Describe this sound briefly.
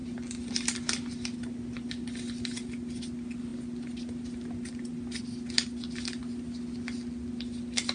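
Origami paper being folded and creased by hand.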